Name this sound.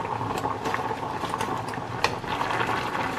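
boiling pot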